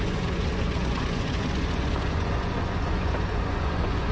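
Fishing boat's engine running steadily, a constant low drone under a wash of noise.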